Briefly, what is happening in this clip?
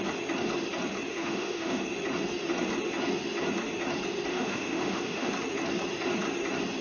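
Hightex 733PLC/R automatic heavy-duty bar tacker running continuously, its needle stitching a bar tack through a thick rope in a rapid, even run of stitches, over a steady high hiss.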